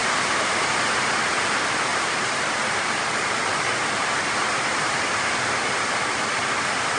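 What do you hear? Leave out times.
Heavy rain pouring down steadily, a dense even hiss with no letup.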